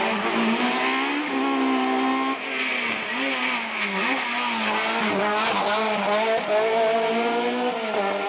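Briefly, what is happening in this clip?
A rally car's engine being driven hard, its revs rising and falling repeatedly through gear changes.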